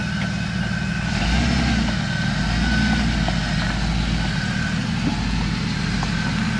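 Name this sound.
truck engine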